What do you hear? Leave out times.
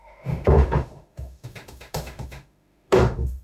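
Sourdough bread dough being kneaded by hand in a plastic bowl.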